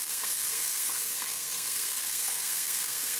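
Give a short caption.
Diced pig heart and onion sizzling steadily as they fry in a nonstick pan.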